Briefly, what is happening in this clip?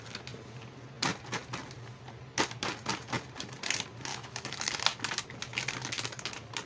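Fingers tapping and scratching on clear plastic packaging and a plastic bag holding a toy make-up set, in quick irregular clicky taps.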